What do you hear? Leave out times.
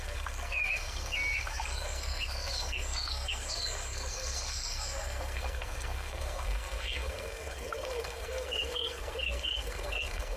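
Outdoor ambience: a steady trickling hiss, with small birds chirping at irregular intervals throughout.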